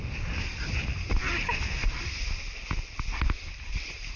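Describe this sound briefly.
Wind and rushing water on a mouth-held GoPro as a kiteboard skims over choppy sea, with several sharp thumps as the board slaps the chop.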